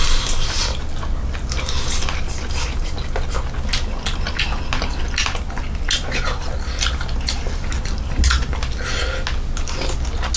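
Two people chewing mouthfuls of spicy seafood bulgogi with shrimp, squid, beef tripe and bean sprouts. The chewing gives a steady run of wet smacks and short crunchy clicks.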